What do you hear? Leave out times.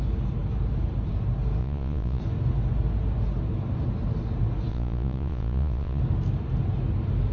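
Steady low road and engine rumble of a car driving at highway speed, heard from inside the cabin.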